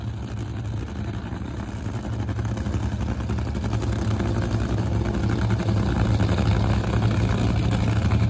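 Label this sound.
race car engine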